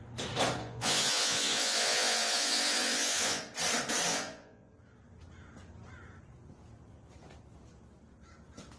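Cordless drill working through aluminum diamond plate into the steel trailer frame: a brief burst, then one long run of about two and a half seconds with a hissing screech of metal, then two quick short bursts.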